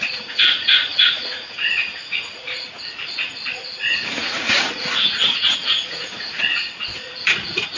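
Birds chirping, short repeated notes, over the rustle of clothes being stuffed into a fabric backpack, with one sharp click about seven seconds in.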